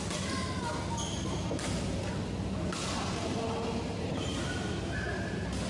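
Badminton doubles rally: rackets striking the shuttlecock with sharp cracks, four hits, the loudest about two and a half seconds in, with brief squeaks between them.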